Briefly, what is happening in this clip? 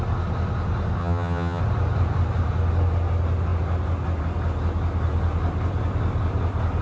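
Scania semi truck's diesel engine idling steadily.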